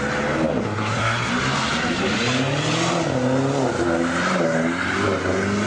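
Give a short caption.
A sedan doing donuts: its engine revs up and down again and again, and the spinning rear tyres screech and skid without a break.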